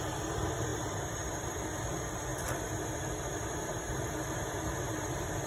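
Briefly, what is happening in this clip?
Homemade gasifying waste oil burner running, its 240 V boiler fan forcing air into the flame: a steady, even rushing noise heavy in the low end.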